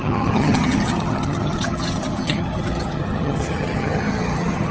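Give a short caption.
Road traffic noise.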